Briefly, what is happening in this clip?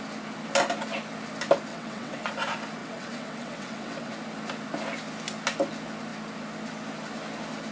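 Wooden ruler and marker tapping and knocking on a tabletop while a seam line is drawn on fabric.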